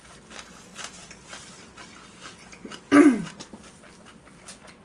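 Light clicks and taps, as of chopsticks and a bowl while eating. About three seconds in comes one short, loud call that drops in pitch.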